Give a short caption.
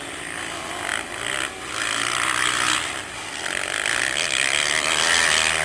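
A pack of motocross dirt bikes racing, several engines revving up and down over one another, growing louder over the stretch.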